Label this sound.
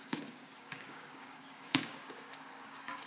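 basketball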